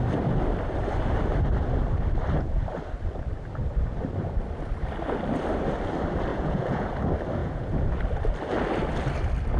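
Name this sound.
sea waves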